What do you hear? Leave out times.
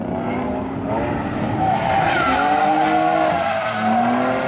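Drift cars' engines revving up and down over and over while their tires squeal through sideways slides.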